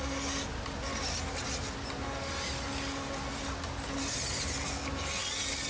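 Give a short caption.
Electric motor and gearbox of a WPL B36 6x6 RC truck whirring with a rasping sound as it drives forward and back across a wooden surface. It comes in several short bursts, one for each throttle push.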